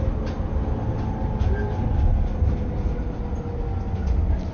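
Running sound of a JR East E231-500 series electric commuter train between stations: a steady rumble of wheels on rail with scattered sharp clicks and faint steady tones.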